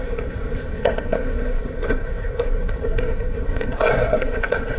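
Light clicks and knocks of a hand mixer and kitchen utensils being handled on a countertop, with one sharp click and a brief ring about four seconds in. The mixer is not running.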